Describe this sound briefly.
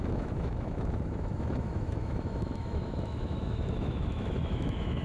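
BMW motorcycle riding along a street, heard from a handlebar-mounted camera: steady engine rumble and wind buffeting the microphone.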